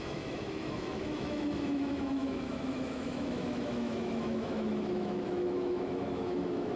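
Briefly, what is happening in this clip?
JR 115 series electric train arriving and slowing along the platform: running noise with a motor and gear whine that falls steadily in pitch as it decelerates.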